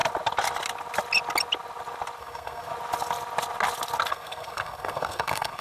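Light, irregular taps and clicks of someone in socks moving about on a hardwood floor close to the microphone, with a sharper knock near the end, over a faint steady hum.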